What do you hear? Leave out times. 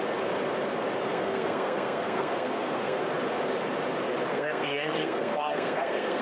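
Toyota 4Runner engine started with the hood open.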